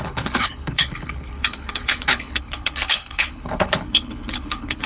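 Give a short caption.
Metal wrenches, nuts and diamond cutting discs clinking and clattering as they are handled and set down on a hard surface, in irregular clusters of sharp clicks over a faint low hum.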